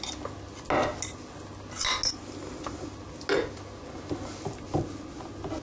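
A metal utensil knocking and clinking against a dish, about four sharper knocks roughly a second apart with lighter taps between, as spinach is spooned into a layered lasagne.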